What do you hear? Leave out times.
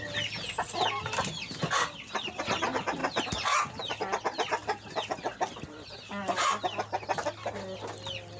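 Flock of domestic hens clucking and calling in short, irregular bursts.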